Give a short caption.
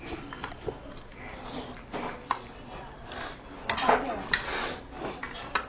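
Spoon and dishes clinking and scraping on a plate while eating.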